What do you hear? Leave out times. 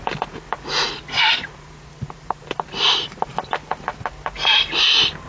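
Eurasian eagle-owl chicks giving short, raspy hissing begging calls, about eight of them and often in pairs, while being fed at the nest.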